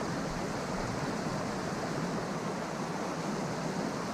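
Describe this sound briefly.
Mountain creek rushing over rocks in small cascades, a steady churning of white water.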